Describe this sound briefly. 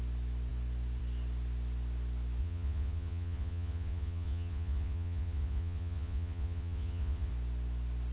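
Steady electrical mains hum with a stack of overtones, the loudest sound throughout, picked up in a webcam's audio.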